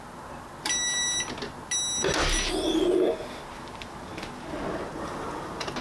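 WALAPress clamshell heat press's timer beeping twice as the press time runs out, then a loud clunk with a brief metallic rattle as the handle is released and the upper platen swings open, followed by soft rustling.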